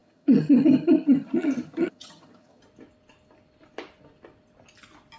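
A short burst of a person's voice, pulsing several times a second, about half a second in, then faint clicks of chopsticks and chewing.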